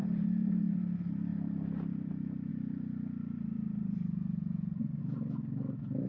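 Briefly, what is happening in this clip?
Yamaha XSR155's single-cylinder engine running through a DIY exhaust, its pitch dropping and climbing again several times as the bike is ridden, with scattered knocks and rattles from riding an uneven road.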